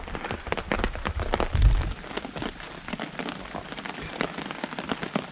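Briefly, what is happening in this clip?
Heavy rain pattering steadily on a tarp overhead, dotted with irregular sharp clicks and pops.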